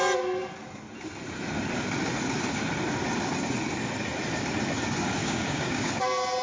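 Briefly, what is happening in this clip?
GEU-45 class diesel-electric locomotive hauling a freight train: a faint rumble grows as it approaches.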